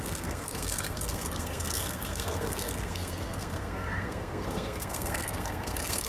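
Diluted seaweed liquid fertilizer pouring and trickling from a plastic mug onto potting soil, quietly and steadily.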